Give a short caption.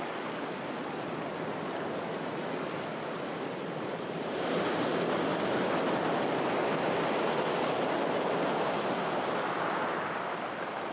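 Sea waves washing onto a shore.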